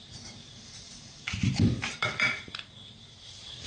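A bowl being set down on a table: a short cluster of knocks and clatters about one and a half seconds in, after a quiet start.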